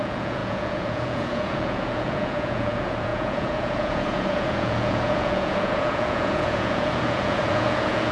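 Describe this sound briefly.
Network Rail Class 950 diesel multiple unit 950001 running into the platform.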